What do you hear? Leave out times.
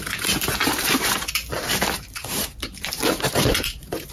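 Thin black plastic courier mailer being torn open and crinkled by hand: a run of irregular rips and rustles.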